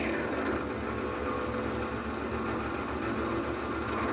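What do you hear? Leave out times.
Benchtop drill press running, its bit grinding down through a knife's wooden handle scales and metal handle pins, with the cutting noise swelling louder in several stretches over a steady motor hum.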